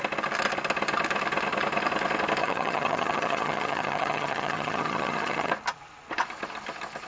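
Toy live-steam engine with a single horizontal cylinder, running fast with a rapid, even chuffing and clatter. It cuts out briefly about five and a half seconds in, then picks up again more quietly.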